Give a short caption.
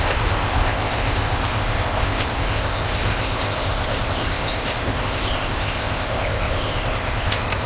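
A river flowing steadily, a constant rushing of water over a low rumble.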